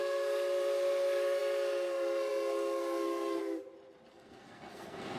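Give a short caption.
Real steam locomotive chuffing in a fast steady rhythm.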